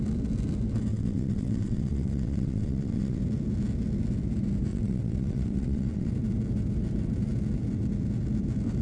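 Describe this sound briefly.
Jet airliner cabin noise in flight: a steady low rumble of engines and rushing air, heard inside the cabin.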